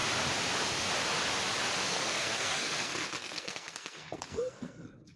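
Firework spraying sparks on the ground with a loud, steady hiss, which dies away from about three seconds in with scattered crackles.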